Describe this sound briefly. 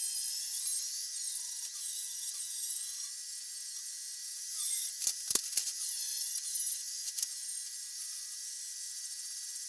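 Angle grinder grinding down raised welds on a steel angle-iron frame to get them flush: a steady high whine and grinding hiss that wavers as it bears on the metal, broken by a few sharp knocks.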